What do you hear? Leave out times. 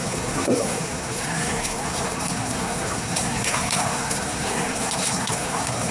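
Tap water running from a hose nozzle over a freshly shucked oyster in its half shell, with scattered sharp clicks and clinks.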